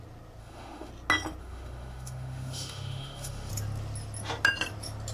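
Metal clinks and scraping of a ladle against an iron kadhai as poppy seeds are put in to roast: one ringing clink about a second in and two more near the end, over a low steady hum.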